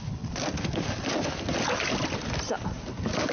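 Thin ice on a plastic water trough being broken up by a bare hand: irregular cracking and clicking with water sloshing, starting about half a second in.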